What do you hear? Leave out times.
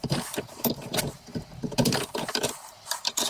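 An adjustable spanner and pliers clinking and scraping on a cast-iron vice part while a nut is worked loose, in irregular metallic clicks.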